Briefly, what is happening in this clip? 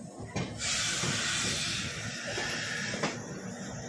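Moving train heard from on board.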